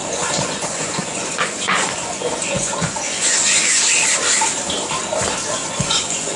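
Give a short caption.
Kitchen handling noises.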